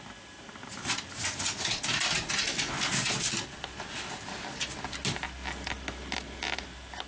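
French Bulldog's claws clicking and scrabbling on a wooden parquet floor in a quick run of taps for a couple of seconds, then a few scattered clicks.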